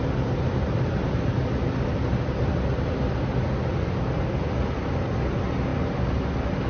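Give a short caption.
Combine harvester running steadily under load while cutting and threshing standing grain: a continuous engine hum with the threshing drum and mechanism over it.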